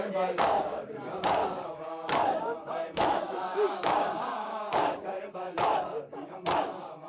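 A large crowd of men beating their chests in unison (matam): one loud, sharp slap of many hands together, a little under once a second, nine in all. Between the slaps, the mass of voices calls out.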